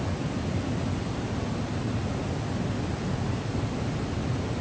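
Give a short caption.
Waterfall pouring: a steady, unbroken rush of falling water.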